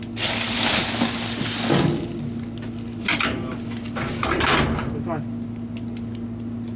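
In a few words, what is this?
plastic bags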